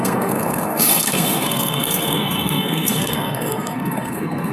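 A Eurasian red squirrel husking and eating sunflower seeds at close range: faint irregular clicks and crackle, with one sharper click about a second in, over a steady background hiss.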